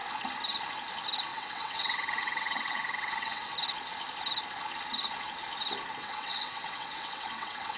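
Night insects, crickets, chirping steadily: a short high chirp repeating about every two-thirds of a second, with a rapid lower trill from about two to three and a half seconds in.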